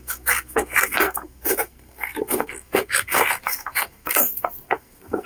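Paper being handled: short, irregular rustling and scraping strokes, thinning out near the end.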